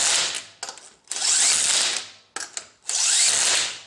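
Cordless impact wrench spinning lug nuts onto a car's wheel studs, in three runs of about a second each with short pauses between them.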